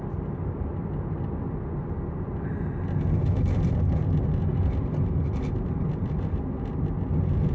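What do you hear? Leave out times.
A Kia's engine and road noise heard from inside the cabin: a steady low drone that grows fainter as the car loses speed.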